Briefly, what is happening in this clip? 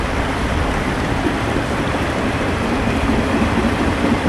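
Norfolk Southern freight train's cars rolling across a concrete bridge: a steady rumble of wheels on rail, mixed with the rush of creek water running under the arches.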